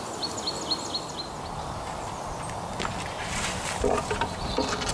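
A small bird sings a quick run of about six repeated high notes about half a second in. In the second half come footsteps on dry woodland ground, with a few knocks and rustles as someone moves about, loudest near the end.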